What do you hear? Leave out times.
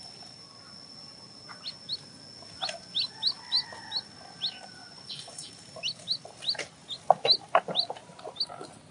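Baby chicks peeping: short, high chirps repeated over and over. Scattered knocks and clatter in between.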